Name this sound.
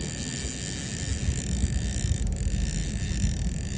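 fishing reel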